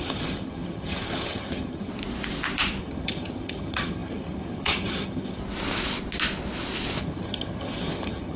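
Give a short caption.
Serrated bread knife sawing down through a chocolate cake coated in dark chocolate shavings: soft rasping strokes broken by sharp crackles and snaps of the chocolate.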